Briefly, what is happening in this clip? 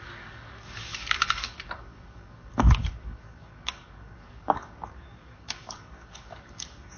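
Clear plastic tubs being handled: scattered light clicks and knocks of plastic.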